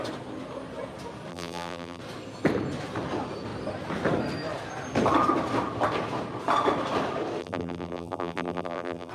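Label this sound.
bowling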